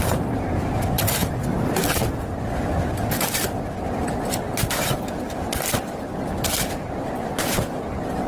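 Stick (arc) welder tack-welding a steel tube frame: about nine short bursts of arc crackle as the electrode is struck and held on the joint, each lasting well under a second.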